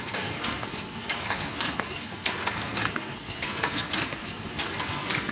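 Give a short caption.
Paper cup making machine running at production speed, about 52 cups a minute, its rotary turrets and cup-counting stacker making a steady, even rhythm of mechanical clicks and clatter.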